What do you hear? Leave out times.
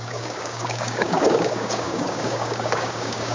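Sea kayak paddle strokes dipping into the water, with water splashing and gurgling around the hull, over a steady low hum.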